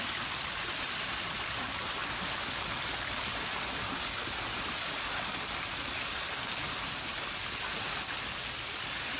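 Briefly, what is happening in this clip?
Water gushing from a stone fountain spout and splashing into a pond.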